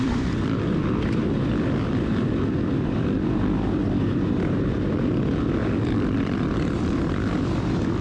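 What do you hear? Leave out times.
Motocross bike engine running hard close up, its pitch rising and falling as the rider works the throttle and gears, over the engines of a pack of other dirt bikes racing nearby.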